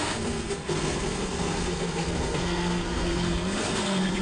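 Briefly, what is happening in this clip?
Caterham 420R's 2.0-litre Ford Duratec four-cylinder engine at full race power heard from the cockpit.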